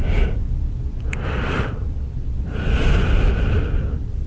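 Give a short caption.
Soft, breathy up-close whispering in about four slow puffs.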